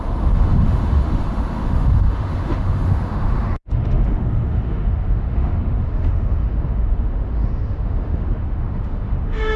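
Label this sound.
traffic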